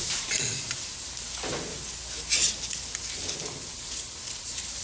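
Room tone through a lecture microphone: a steady low hum with a few faint clicks and brief soft noises between spoken phrases.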